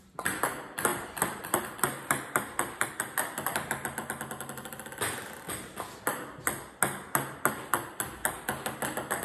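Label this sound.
table tennis ball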